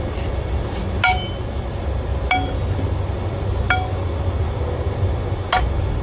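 Metal pipes clinking against slotted steel strut channel as they are moved into place, four sharp clinks with a short metallic ring after each.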